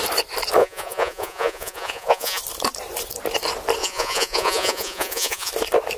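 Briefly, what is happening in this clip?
Close-miked eating sounds of black bean sauce noodles being slurped and chewed, mouthful after mouthful, as a dense run of wet clicks.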